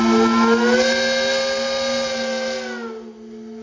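Steam whistle on a small steam road locomotive blowing one long blast, several tones at once like a chord, over a hiss of steam. The upper notes rise a little about a second in, then sag and fade out about three seconds in.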